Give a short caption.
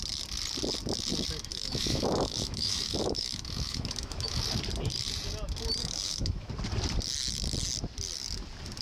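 A fishing reel's ratchet clicker clicking steadily as line pays out, over boat and wind rumble.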